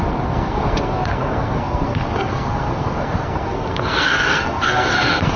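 Steady low outdoor rumble with a few faint clicks, then, about three and a half seconds in, a run of short breathy huffs.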